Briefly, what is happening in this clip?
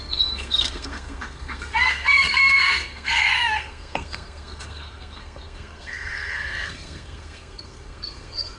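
A rooster crows and a small bird repeats short, high, descending chirping phrases over a quiet yard.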